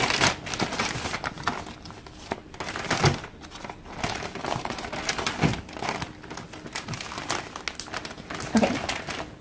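Plastic zip-top bags crinkling and rustling in irregular bursts as they are handled and pulled open.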